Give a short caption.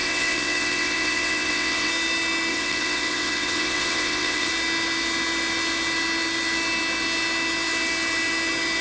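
Pulverizer mill of an aluminum-plastic separating plant running steadily while aluminum-plastic blister scrap is fed into it: a loud, even whine with a hum beneath it over a constant hiss.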